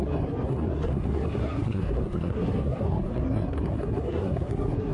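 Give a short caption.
Steady wind noise buffeting the microphone as it moves along on an electric bike.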